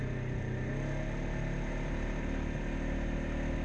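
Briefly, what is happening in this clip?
Polaris RZR XP 1000 side-by-side's parallel-twin engine running under way on a dirt trail, its revs dropping and climbing again several times as it eases off and picks back up.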